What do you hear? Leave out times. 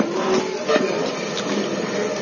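Air blown through a blow pipe into a wood fire in a clay chulha stove, making a steady hissing rush. The burning sticks crackle.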